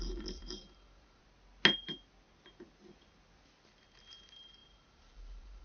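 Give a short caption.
Wooden pestle knocking and clinking against a ceramic suribachi mortar.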